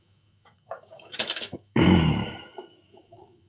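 A man draws a quick, hissing breath, then lets out one loud, explosive cough-like burst from the throat that trails off within about a second.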